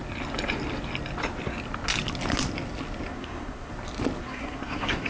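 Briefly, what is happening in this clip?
A person biting and chewing chicken wings, with short, sharp crunches and mouth clicks coming at irregular intervals.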